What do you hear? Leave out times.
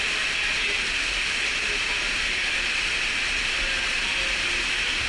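Steady hiss of glacial meltwater dripping from the ice-cave ceiling and trickling over the rocky floor.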